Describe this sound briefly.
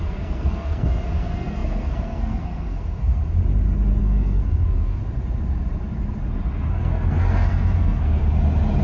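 Road and engine noise heard inside a car moving through town traffic: a steady low rumble.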